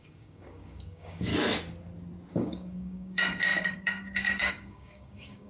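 A sharp breath through the nose, then a few short creaks and squeaks as a screw is turned in by hand with a screwdriver through a wooden handle block and into a hole in the steel blade drilled slightly smaller than the screw, so the thread bites.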